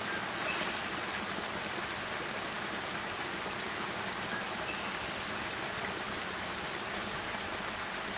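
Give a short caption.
Small spring-fed waterfall spilling from a cave mouth over rocks into a pool: a steady rush of falling water.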